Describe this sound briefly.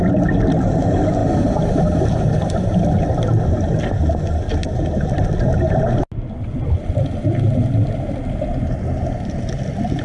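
Underwater sound from a diver's camera.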